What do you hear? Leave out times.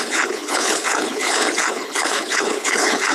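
Hand-milking a water buffalo: jets of milk squirt rhythmically into a steel pail.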